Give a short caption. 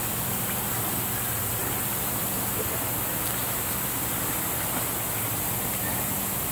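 A steady low hum over an even hiss, with no distinct events.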